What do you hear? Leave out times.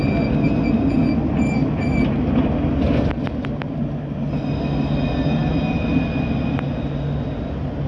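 Lyon Alstom Citadis tram approaching and passing at close range.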